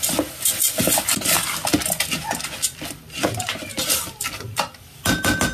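A plastic rice paddle stirs and scrapes rice grains and spices in an electric rice cooker's oiled pot, giving a quick run of scrapes and knocks. Near the end there is a denser clatter with a brief ringing tone as the cooker's glass lid goes on.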